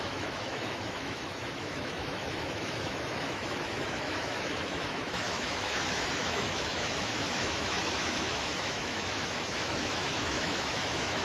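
Heavy storm: torrential rain mixed with hail, driven by strong wind, a dense steady rush that gets louder and hissier about five seconds in.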